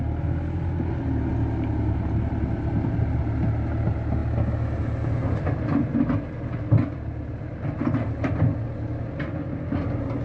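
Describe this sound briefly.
Kato tracked excavator's diesel engine running steadily under working load.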